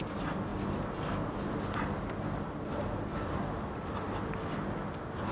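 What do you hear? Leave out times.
Stylus writing on a tablet's glass screen: light scratching strokes and small taps as letters are drawn, over a steady low hum.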